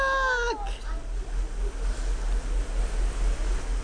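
A short, high-pitched wavering cry, under a second long, at the start. After it comes steady wind noise with a low rumble on the microphone.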